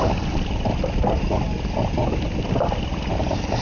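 Wind on the microphone and small waves slapping against an inflatable boat: a steady low rumble with a few soft knocks.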